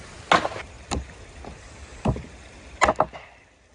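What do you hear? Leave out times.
Cleaver chopping through a rack of lamb into chops on a wooden board.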